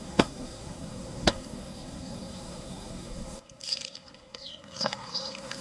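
Outdoor ambience: a steady background hiss broken by two sharp clicks about a second apart. Then the sound drops to a quieter background with a few short, high bird chirps and small clicks.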